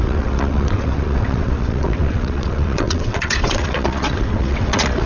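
Steady low rumble of a fishing boat on the river, with irregular sharp clicks and knocks: a cluster about two and a half seconds in and more near the end.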